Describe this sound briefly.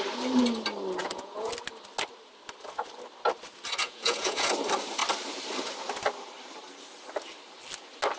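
Workbench handling noises: a few sharp clicks and taps.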